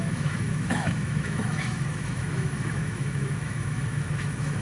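A steady low hum like an engine running, holding an even level with no speech over it.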